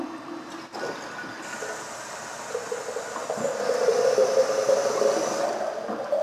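Water running from a kitchen tap into a glass coffee carafe, its filling note rising a little and growing louder as the carafe fills. A sharp knock near the end.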